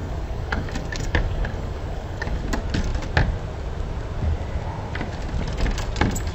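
About a dozen faint, irregular taps and clicks, typical of variegated fairy-wrens pecking at their reflection in a window pane.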